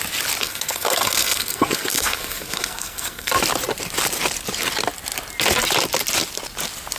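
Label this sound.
footsteps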